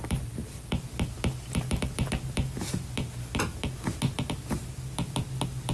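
Stylus tip clicking on a tablet's glass screen during handwriting: a faint, irregular run of sharp little ticks, several a second.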